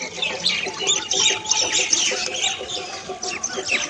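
Many birds chirping at once, a dense run of short, high, overlapping calls.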